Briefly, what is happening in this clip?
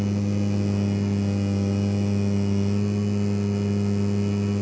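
Electric motor and propeller of an FMS 1500mm P-47 RC plane running at cruise in flight, heard from the onboard camera.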